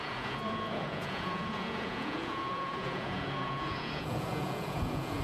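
Whining electric drive motors and gearboxes of radio-controlled model trucks over a dense, steady mechanical noise. About four seconds in, a higher-pitched steady whine joins, like the hydraulic pump of an RC model excavator.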